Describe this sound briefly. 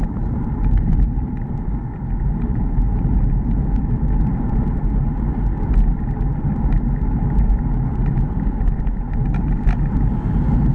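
Steady wind and road rumble picked up by a handlebar-mounted bike camera while riding.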